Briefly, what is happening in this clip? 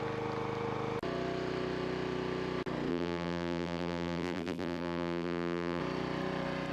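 Predator 212cc single-cylinder engine running steadily, driving a hydraulic log splitter.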